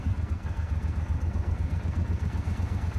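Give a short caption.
2005 Kawasaki Vulcan 1600 Nomad's V-twin engine on a cold start.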